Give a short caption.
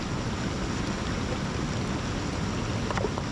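Shallow, fast river rushing over stones and gravel: a loud, steady rush of water, with now and then a faint brief splash or knock.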